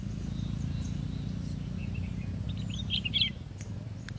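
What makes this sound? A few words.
bulbul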